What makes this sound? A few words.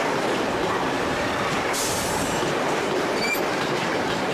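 train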